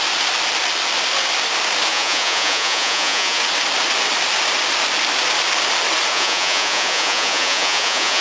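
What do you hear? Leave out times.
Steady rushing of running water.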